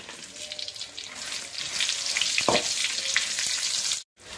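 Dried red chillies sizzling in hot coconut oil in a metal pan as a flat steel spatula scrapes and stirs them. The sizzle grows louder about two seconds in, then cuts off suddenly for a moment near the end.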